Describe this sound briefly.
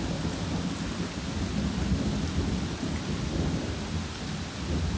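Steady rain falling through trees under near-continuous rolling thunder.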